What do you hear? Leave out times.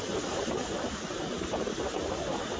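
Wind buffeting the microphone in a rough, fluctuating rumble, over the steady wash of ocean surf breaking on the beach.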